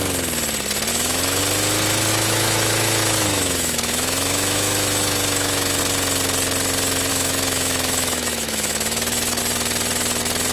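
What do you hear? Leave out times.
Small single-cylinder lawn mower engine running on gasoline vapor drawn through a hose from a jar bubbler vaporizer.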